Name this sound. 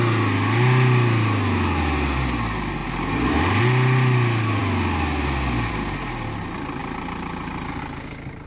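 diesel engine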